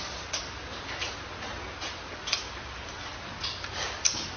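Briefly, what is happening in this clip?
Wooden chopsticks clicking and scraping against a ceramic bowl while scooping up fried rice: a dozen or so light, irregular clicks over a low steady hum.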